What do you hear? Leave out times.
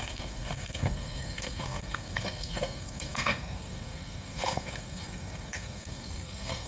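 Lotion-softened slime being kneaded and stretched between the hands, giving irregular wet clicks and pops.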